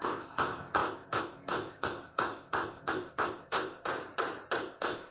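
Steady, rhythmic knocking, about three sharp strikes a second, each fading quickly. It stops abruptly near the end.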